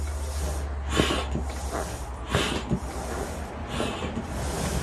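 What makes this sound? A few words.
foot pump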